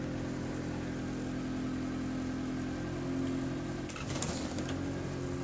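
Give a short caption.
Alexander Dennis Enviro200 Dart bus's Euro 5 diesel engine droning steadily, heard from inside the passenger saloon.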